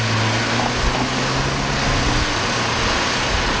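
Road traffic on a busy street: a vehicle's engine drones steadily and fades out about three seconds in, over a constant wash of traffic noise.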